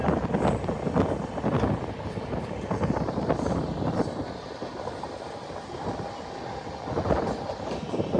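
Suburban local train running at speed, heard from its open doorway: a steady rumble with wheels clattering over the rail joints. The clatter eases a little about halfway through and grows busier again near the end.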